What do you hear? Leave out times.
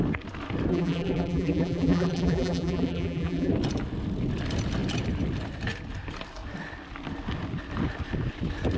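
Wind rumbling and buffeting on a GoPro's microphone while a Specialized Rockhopper 29er mountain bike rides fast over a dirt trail, with scattered clicks and knocks from the bike rattling over rough ground.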